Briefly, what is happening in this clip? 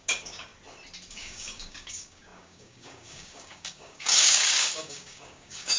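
Intermittent clinks and knocks of tools and metal parts as a two-stroke engine is worked on by hand.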